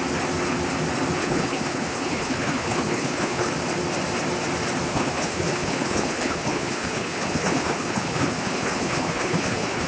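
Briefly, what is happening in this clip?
Komori Lithrone sheet-fed offset printing press running: a loud, steady mechanical clatter with a fast, even rhythm.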